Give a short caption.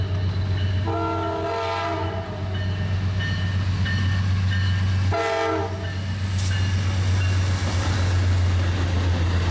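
Amtrak passenger train passing close by.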